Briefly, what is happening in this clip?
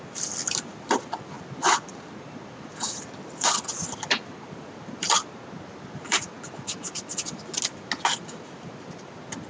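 Hands handling and pressing pieces of cardstock.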